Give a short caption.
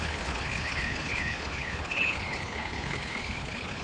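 Helion Dominus 10SC RC truck's brushed electric motor whining as the truck drives, a thin tone that wavers up and down in pitch with the throttle.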